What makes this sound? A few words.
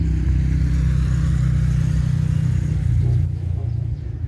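motor vehicle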